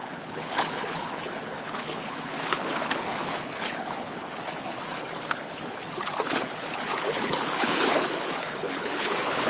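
Shallow lake water splashing and sloshing around legs wading through it, over a steady wash of small waves lapping at the shore. A few short sharp ticks come through.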